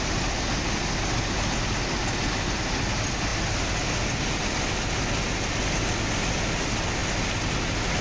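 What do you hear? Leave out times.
Plasser FRM-85F track formation rehabilitation machine running, a loud, steady mechanical din with a low engine hum underneath.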